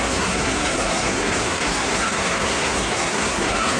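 Steady rain falling onto a waterlogged brick-paved street, an even, dense hiss of drops splashing into standing water.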